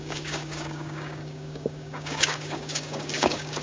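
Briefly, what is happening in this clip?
Sharp swishes and snaps from a Shaolin straight-sword (jian) form in motion, about a dozen at irregular intervals, over a steady low hum.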